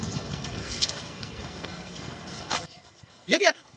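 Outdoor ambience: a steady noisy hiss with a few faint taps, which drops away suddenly about two and a half seconds in. A voice then asks a short question near the end.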